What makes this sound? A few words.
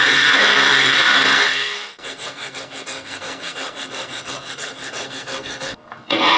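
CNC router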